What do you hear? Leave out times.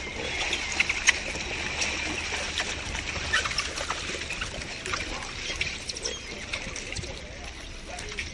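Outdoor fishing-harbour ambience.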